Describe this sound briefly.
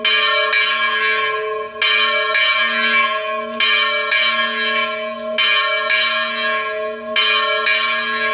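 Church bell tolling the first call to Sunday mass.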